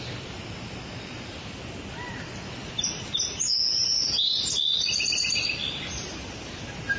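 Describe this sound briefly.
Birds chirping in scattered short bursts over a steady hiss.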